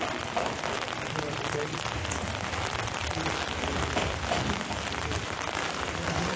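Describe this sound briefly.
Light steady rain falling on an umbrella overhead, a dense scatter of small drops ticking on the fabric.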